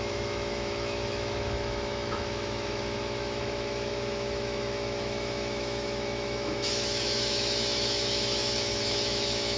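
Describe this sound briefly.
Paint spray gun hissing as lacquer is sprayed in long passes, with a steady machine hum underneath.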